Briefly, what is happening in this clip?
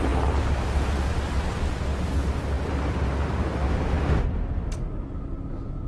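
Film sound of a warship's bow crashing through heavy swell: a deep, loud rumble with rushing water and wind.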